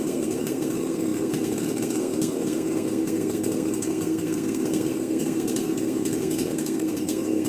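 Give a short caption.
Rebuilt 5200-type petrol chainsaw's two-stroke engine, fitted with a new piston, ring and cylinder, running steadily at idle.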